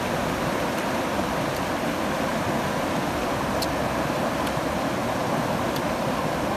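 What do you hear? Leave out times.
Fast-flowing, muddy river rushing over rocky rapids: a steady, even wash of water noise.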